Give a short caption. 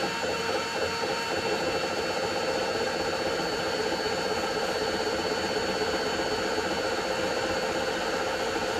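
Two Trees Sapphire Plus CoreXY 3D printer printing at 130 mm/s: its stepper motors sing in fast-changing pitches as the print head moves, over a steady high whine.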